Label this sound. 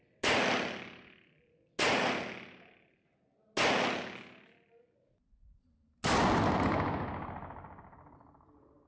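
pistol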